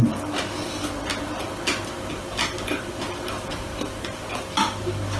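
Close-miked chewing of a mouthful of burger with the mouth closed: a brief low hum right at the start, then sparse wet mouth clicks, one every second or so.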